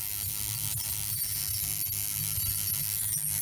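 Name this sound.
tattoo machine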